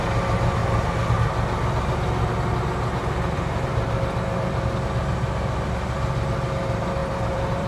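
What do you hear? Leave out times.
John Deere 8310R tractor's 9.0 L diesel engine idling steadily.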